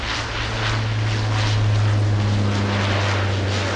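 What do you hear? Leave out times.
Dash 8-400 twin turboprop departing.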